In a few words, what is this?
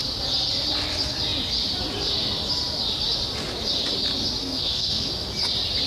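birds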